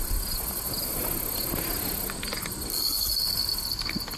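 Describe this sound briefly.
Crickets and other insects chirping in a steady high chorus.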